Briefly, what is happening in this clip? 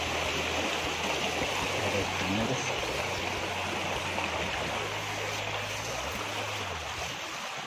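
Steady rushing of a river running high: a continuous even hiss of water.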